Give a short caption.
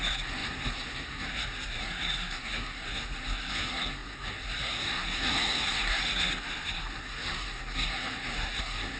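Steady wind and road noise on a handlebar-mounted action camera while riding in city traffic, with passing vehicles.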